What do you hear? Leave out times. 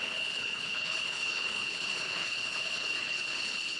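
F-16 fighter jets' turbofan engines running at ground idle: a steady high-pitched whine over a rushing hiss.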